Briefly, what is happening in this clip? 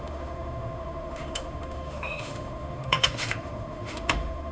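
Steel hand tools clinking and clanking in irregular sharp strikes as a lug wrench works the wheel nuts on a car wheel, over a steady background hum.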